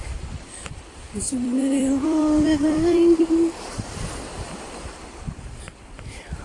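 Wind rumbling on the microphone over waves washing onto a sandy, stony shore. About a second in, a long held tone with a slight upward rise sounds for about two seconds.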